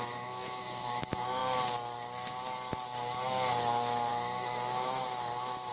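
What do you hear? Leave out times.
Ogawa 26cc two-stroke brush cutter running at high revs.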